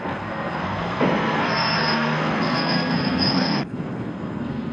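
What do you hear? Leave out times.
Street traffic, with vehicles driving past.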